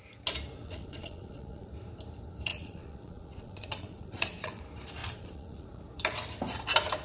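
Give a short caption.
Metal hand tools clinking against the bike and each other.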